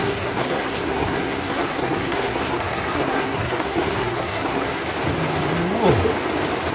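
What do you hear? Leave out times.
Steady rain falling, a constant even hiss.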